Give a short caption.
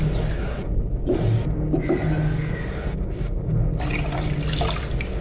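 Wooden spatula stirring thick, simmering coconut cream in a metal pan: wet swishing with scattered sharp knocks of the spatula against the pan.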